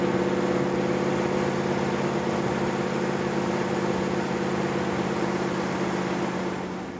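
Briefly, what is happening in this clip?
Roush 427SR V8 of a Superformance MkIII Cobra replica pulling through the gears. The engine note rises, drops sharply at an upshift.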